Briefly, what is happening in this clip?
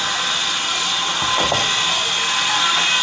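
Steady high hiss.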